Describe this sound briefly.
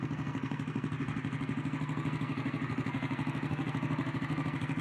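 Predator 212–class single-cylinder four-stroke small engine running steadily, heard through a Supertrapp-style disc muffler with twelve discs and a resonator.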